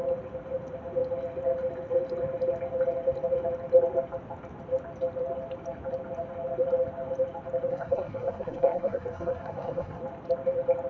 Sound effects > Objects / House appliances
Strange sound coming from a shower drain, sounds kinda scary slowed down. Recorded with my phone.